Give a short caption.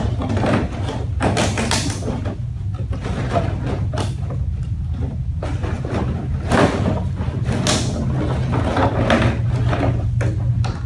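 Empty plastic bottles clattering and crinkling against each other and against a plastic kiddie pool as a dog roots through them with its nose and front paws for treats. The sound comes in irregular bursts, with a louder knock now and then, over a steady low hum.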